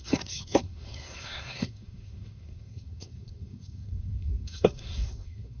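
Cleaver slicing through a grilled tomahawk steak on a wooden cutting board. The blade knocks sharply on the board twice in the first second, once faintly after that, and once more near the end, with a soft scraping hiss as it draws through the meat.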